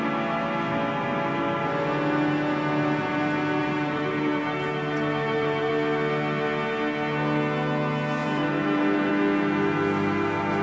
Organ during a mass, recorded in the Catedral de Cádiz on September 14th 2008. The organ was in a terrible condition. So was the church. They placed nets to prevent stones from falling on the churchgoers.